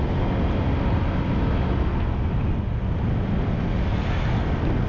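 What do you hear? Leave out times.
Steady rush of wind on the microphone of a camera riding along a street, mixed with road and traffic noise, swelling a few times as the noise rises and falls.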